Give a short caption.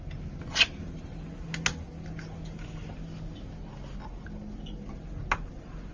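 Small hard clicks of glass microscope slides being handled and set on the microscope stage while the slide is changed, three or four sharp ones.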